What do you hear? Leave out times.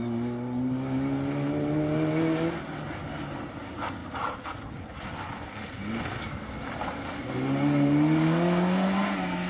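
Small Suzuki Swift hatchback's engine being driven hard through a tight slalom, revving up and dropping back over and over between turns.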